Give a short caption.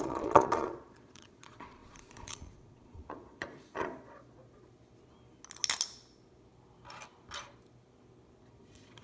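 Handling noise of a glass-bodied pepper mill with a wooden top and metal grinder.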